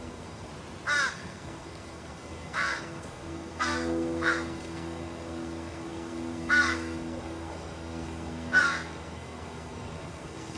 5 Krähen, die sich gegenseitig um das beste Revier in den Bäumen streiten.
Aufnahme mit Zoom H-1.
Standort der Aufnahme:
N51° 07.300 E006° 44.527
Neuss, Germany, March 2012